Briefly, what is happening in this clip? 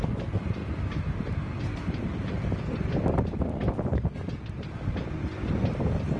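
Wind buffeting the microphone on a moving motorcycle, over the bike's engine and tyre noise.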